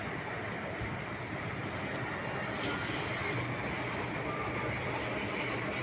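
MTR M-Train running at speed, heard from inside the carriage: a steady rumble of wheels on rail, joined about three and a half seconds in by a thin, steady, high wheel squeal.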